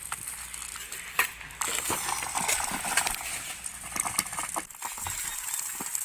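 Hand hoes scraping and chopping into dry, stony soil, pulling it back into a pipe trench, heard as irregular scrapes and knocks.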